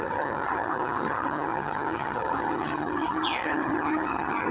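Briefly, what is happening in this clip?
A bird chirping in the background.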